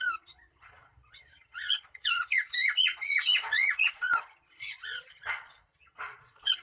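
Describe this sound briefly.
Male cockatiel singing.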